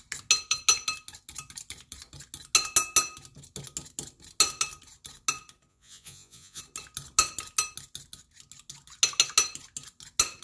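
A fork beating an egg and cheese mixture in a cut-glass bowl: rapid clicks of the fork against the glass, with the bowl ringing on the harder strokes, in spells with short breaks.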